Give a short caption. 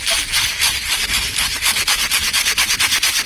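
Stiff hand brush scrubbing soil off a dug-up piece of a metal fork or spoon, in rapid back-and-forth strokes.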